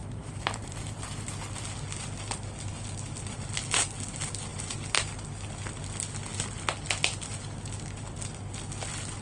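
Plastic packaging around a pair of eyeglasses crinkling and crackling as it is handled and unwrapped. It comes in scattered sharp crackles, a few of them louder, about four and five seconds in and again around seven seconds.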